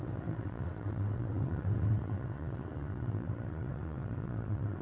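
A car driving on a paved road, heard from inside the cabin: a steady low rumble of engine and tyre noise with no distinct events.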